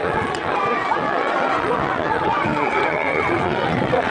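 Many overlapping voices calling and chattering at once, mostly high children's voices, with no single speaker standing out.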